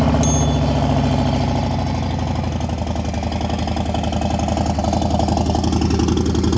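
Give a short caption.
Cold start of a 2023 Harley-Davidson Road Glide ST's Milwaukee-Eight V-twin through a Fuel Moto Contender 2-into-1 stainless exhaust with its baffle insert pulled out.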